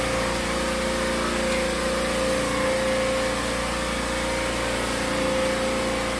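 Pressure washer running steadily with a constant motor hum and whine, its water jet hissing against a wet concrete floor and metal wall.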